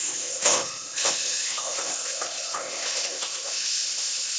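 Mutton pieces sizzling steadily in hot ghee and oil in a frying pan as they start to roast, with a few brief knocks in the first second or two.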